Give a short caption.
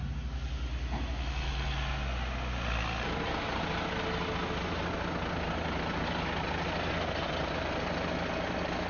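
Heavy diesel truck engine running steadily with a deep, even drone.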